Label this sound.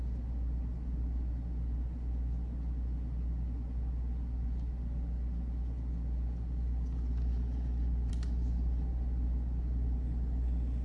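hum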